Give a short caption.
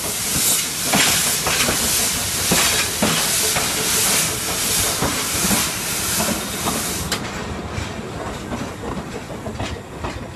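Narrow-gauge steam train moving slowly, heard from inside a coach: a rumble and clatter of wheels on the rails.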